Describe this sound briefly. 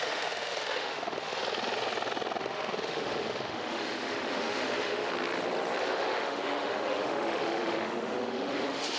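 Mi-24 attack helicopter flying close past in display manoeuvres: the turbines and main rotor are heard together as one dense, continuous sound.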